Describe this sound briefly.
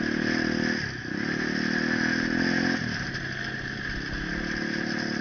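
Pit bike engine running under way, rising in several surges as the throttle opens and dropping back between them, with a few sharp knocks and rattles from riding over a rutted dirt track.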